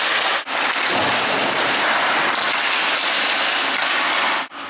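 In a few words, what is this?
ice skates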